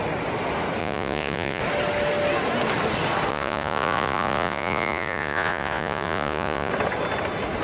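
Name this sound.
model train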